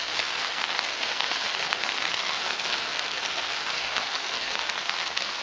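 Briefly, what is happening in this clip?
Steady rain falling, an even hiss that holds the same level throughout.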